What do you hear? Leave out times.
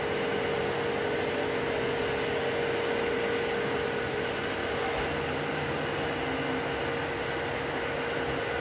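Steady mechanical hum and hiss of running machinery, holding several steady tones at an even level throughout.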